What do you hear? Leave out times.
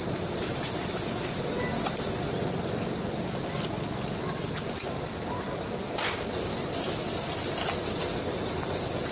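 An insect's steady, unbroken high-pitched buzz over a low background rumble, with a few sharp clicks.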